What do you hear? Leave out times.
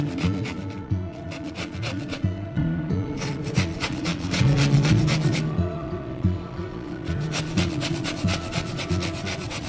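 Lemon peel being grated on a handheld fine rasp grater: quick, repeated rasping strokes in runs.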